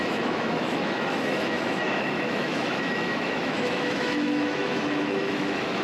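Train running at a station platform: a steady, loud rumble with faint humming tones over it.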